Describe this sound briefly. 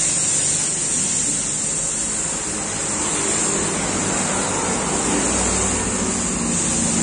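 Car engine running, its pitch rising and falling a few times as it is revved, with a steady high-pitched hiss over it.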